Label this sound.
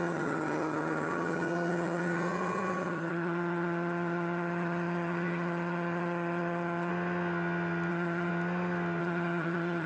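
snowmobile engine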